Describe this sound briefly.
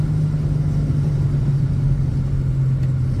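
Infiniti G37 sedan's V6 engine droning steadily on the move.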